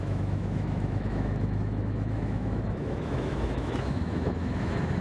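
Fishing boat's engine running steadily with a low hum, mixed with wind noise on the microphone.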